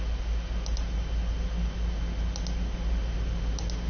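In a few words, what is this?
computer mouse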